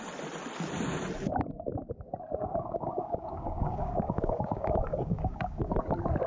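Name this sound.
underwater water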